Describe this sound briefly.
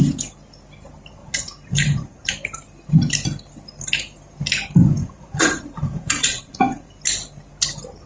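Close-up wet chewing and lip-smacking while eating lugaw, rice porridge, by hand.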